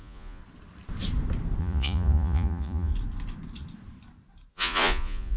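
Scattered light metallic clicks and clinks of a spanner and hand tools on bicycle crank and hub parts, over a low rumble. The sound drops out for a moment about two-thirds of the way through, then a short cluster of louder clicks follows.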